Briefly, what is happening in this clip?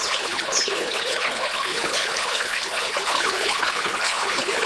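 Small shallow stream trickling steadily, its water running around the body of a cow lying in it.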